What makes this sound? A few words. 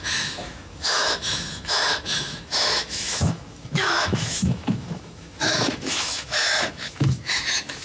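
breathing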